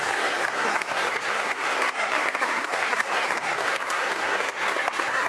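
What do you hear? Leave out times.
Audience applause: a few scattered claps.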